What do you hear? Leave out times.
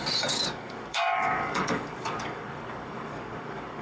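Metal clicks, clinks and knocks of a T-handle hex key and bolts against aluminium CNC machine parts as bolts are fitted and tightened, scattered irregularly and loudest in two clusters, over a steady background hum.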